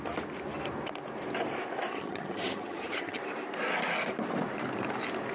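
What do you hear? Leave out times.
Handling noise from someone moving around a car while filming.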